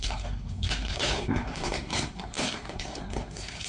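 Plastic comic bags and packaging being handled: irregular crinkles and clicks, with two louder snaps about a second in and again a little later.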